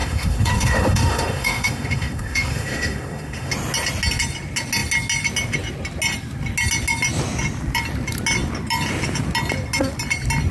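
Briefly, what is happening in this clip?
Outdoor sound around water buffaloes wallowing in muddy water: constant light clicking and clinking with a thin steady high tone.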